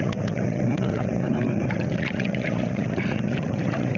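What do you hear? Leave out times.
A steady low motor drone, running without change.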